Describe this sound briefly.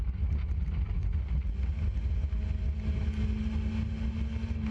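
Enduro race car's engine running hard under a heavy low rumble.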